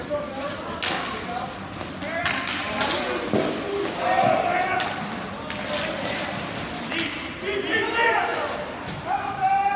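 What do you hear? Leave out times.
Voices calling and shouting across a ball hockey rink, with frequent sharp clacks and thuds of sticks and the plastic ball, some hitting the boards.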